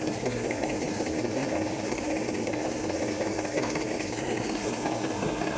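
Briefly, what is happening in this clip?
Powertrac tractor's diesel engine idling with a steady, rapid chugging.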